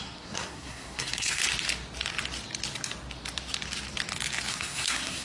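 Paper sewing pattern rustling and crinkling in short, irregular rustles as hands fold and press its pleats flat.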